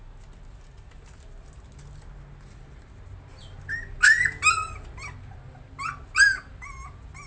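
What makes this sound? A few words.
puppy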